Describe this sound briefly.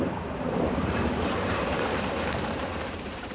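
Firefighting helicopter flying over, its rotor and engine running as a loud, steady din.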